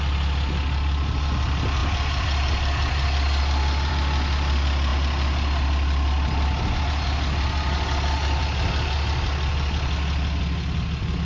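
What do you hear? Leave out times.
1964 GMC pickup's 305 cubic-inch V6 idling steadily, sounding healthy.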